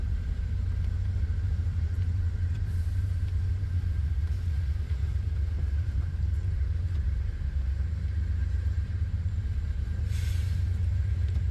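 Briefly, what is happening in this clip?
Diesel locomotives and a freight train rolling past in heavy rain.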